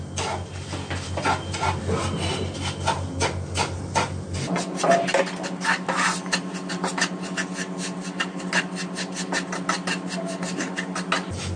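A spatula scraping and stirring semolina roasting in ghee in a nonstick pan: a run of short, rhythmic scraping strokes, with one sharp click about five seconds in.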